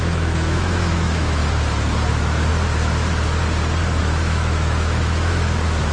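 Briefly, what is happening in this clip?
Can-Am Outlander 1000 ATV's V-twin engine running steadily as the quad drives through shallow water, with the rush and splash of water around the wheels.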